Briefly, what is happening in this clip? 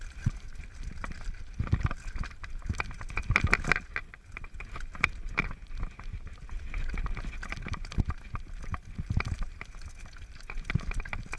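Mountain bike rattling and clattering down a rocky trail, a dense, irregular run of knocks and clicks from the bike jolting over stones, over a steady low rumble.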